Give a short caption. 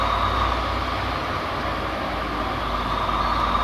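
Two diesel locomotives at the head of a freight train running as it rolls slowly closer, a steady low rumble.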